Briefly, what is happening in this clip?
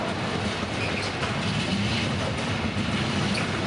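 Container freight wagons rolling past close by, steel wheels running on the rails in a steady loud rumble.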